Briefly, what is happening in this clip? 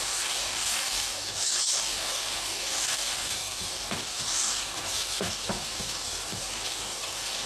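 Tomato-and-spice masala sizzling in oil in a wok, stirred with a spatula: a steady frying hiss with frequent short scrapes and taps of the spatula against the pan.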